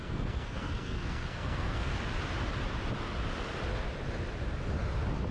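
Surf breaking and washing over rocky sea ledges, with wind buffeting the microphone as a heavy low rumble. The surf swells louder about one and a half seconds in.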